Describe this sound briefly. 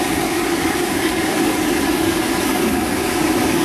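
LNER B1 class two-cylinder steam locomotive hissing steam.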